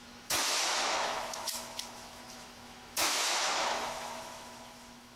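Two shots from a 9mm Bond Arms Stinger double-barrel derringer, about two and a half seconds apart, one from each barrel. Each is a sharp crack followed by a long fading ring. A few faint clicks come between them.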